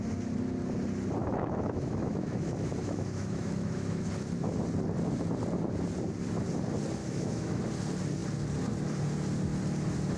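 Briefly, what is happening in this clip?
The motor of a 4.8 m river sled boat running steadily at cruising speed through choppy water, with wind buffeting the microphone.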